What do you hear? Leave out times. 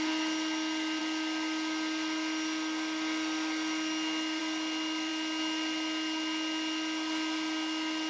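18V cordless handheld vacuum cleaners running one after another, each motor giving a steady high-pitched whine.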